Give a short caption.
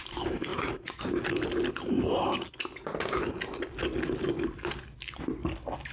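Close-miked chewing and crunching of grilled fish: dense, irregular crackling mouth sounds.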